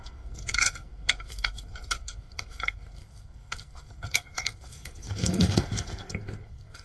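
Small cast resin skulls clicking and clinking, irregularly and many times, as they are handled and dropped one by one into a tall mould.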